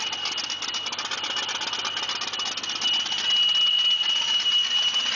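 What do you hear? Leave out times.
Turbocharged inline-six of a Chevrolet Caravan idling steadily, with a steady high-pitched whine over it.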